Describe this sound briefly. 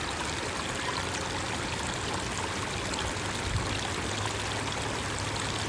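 Shallow stream running over rocks and clay, a steady rush and trickle of water.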